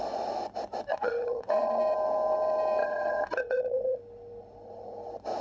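SI4732 shortwave receiver on USB with its narrowest 0.5 kHz filter, tuned slowly across the 20 m CW band. Band hiss is squeezed into a narrow pitch range and cut by brief dropouts at each tuning step. In the middle, steady whistling beat-note tones and a short run of keyed Morse pips from CW signals come through the sharp filter.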